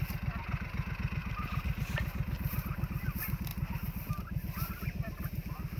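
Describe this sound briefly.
Turkeys calling and peeping in short scattered notes over the steady low pulsing of an idling utility-vehicle engine, with a few sharp knocks and clicks.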